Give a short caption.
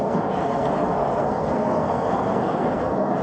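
Two propane torches firing into a small crucible melting furnace, a loud steady roar.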